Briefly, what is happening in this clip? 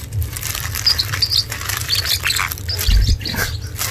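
Crackling rustle of a black plastic garbage bag as a small blue parrotlet clambers on it.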